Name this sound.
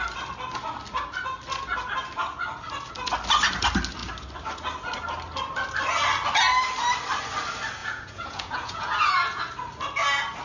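chicken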